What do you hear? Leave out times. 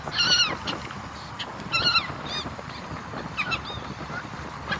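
Gulls calling again and again around a moving passenger ferry, in short squawks.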